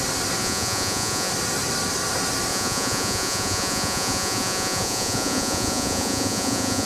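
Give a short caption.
Agie Agietron Advance CNC die-sinking EDM machine running dry, without dielectric fluid, as its ram and electrode changer move to pick up a tool: a steady machine hum and hiss with thin whining tones.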